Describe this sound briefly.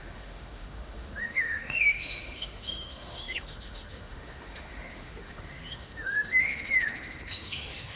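Songbirds singing in a garden.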